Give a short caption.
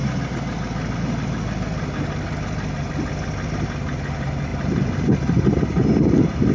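Land Rover Discovery's engine running at a low idle as the truck crawls down a steep dirt slope.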